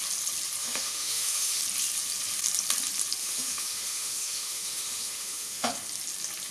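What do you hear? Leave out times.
Chopped onion, garlic, curry leaves, mustard and cumin seeds and green chillies sizzling steadily in hot oil as a spatula stirs them in a stone-coated pot. A few light knocks of the spatula against the pot.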